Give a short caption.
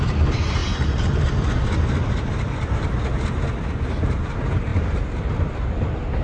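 Train rolling past close by, its wheels rumbling and clattering over the rails.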